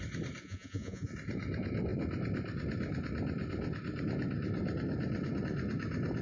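Small engine of an irrigation water pump running steadily with a fast, even beat.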